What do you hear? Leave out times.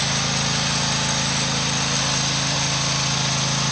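Briggs & Stratton engine of a Husqvarna riding lawn mower running steadily at a constant speed.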